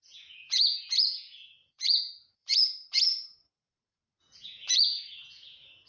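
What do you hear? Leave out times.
Caged male green leafbird (cucak ijo) singing: short, sharp high notes in quick clusters of two or three, repeated with brief pauses. A softer scratchy chatter comes in between phrases a few times.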